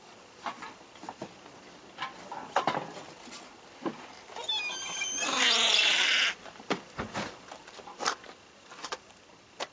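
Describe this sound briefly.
Gulls calling: scattered short calls.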